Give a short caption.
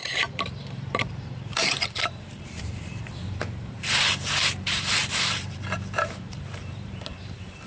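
Corded electric angle grinder cutting into a concrete paver.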